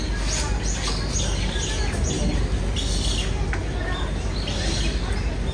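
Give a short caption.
Small birds chirping in short, repeated high calls over a steady low background murmur.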